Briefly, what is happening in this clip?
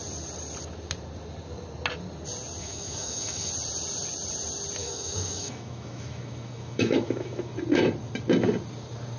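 A lamb's head is handled and lowered into a metal pot of water, with scattered light knocks and spells of hiss.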